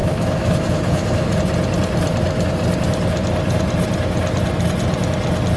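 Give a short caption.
Steady low rumble of idling engines in a traffic jam of motorcycles, cars and a bus, with a constant hum over it.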